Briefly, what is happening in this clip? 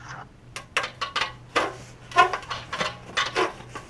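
An aluminium ladder clanking and knocking under a man climbing down it: a string of irregular sharp metallic knocks, one of them ringing briefly.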